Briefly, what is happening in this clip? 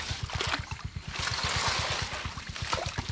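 Water splashing and trickling as a bubu fish trap is handled and lifted in floodwater.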